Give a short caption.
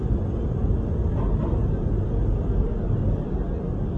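Subway train running along the track through a tunnel, a steady low rumble of wheels on rails heard from inside the train.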